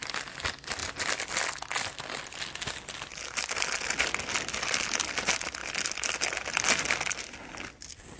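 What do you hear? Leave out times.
A single knock of a cardboard speaker box.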